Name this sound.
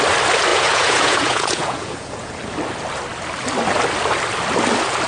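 waves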